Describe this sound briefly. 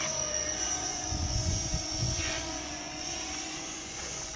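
Radio-controlled model helicopter flying loops overhead: a steady whine from its engine and rotors that rises and falls in pitch as it manoeuvres, with several bursts of low rumble.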